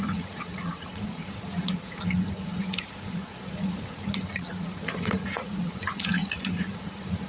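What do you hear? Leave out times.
Milk and yogurt mixture poured from a stainless steel bowl into setting containers: faint trickling and dripping of thick liquid with light clicks.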